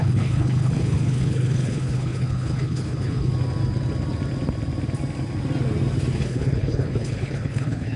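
A steady low engine hum runs throughout, with one short click about halfway through.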